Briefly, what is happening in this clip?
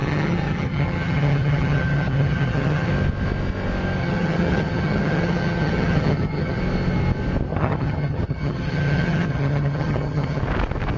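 Dune buggy engine running hard while driving over sand.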